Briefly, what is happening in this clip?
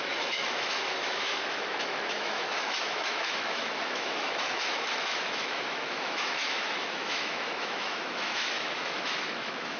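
A train of vintage R1/9 New York subway cars pulling out of an underground station.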